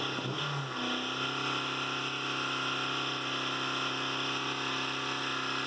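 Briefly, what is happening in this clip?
2011 Dodge Caliber's four-cylinder engine held at about 4,000 rpm in Park with the accelerator pressed by a boot, running steadily at high revs.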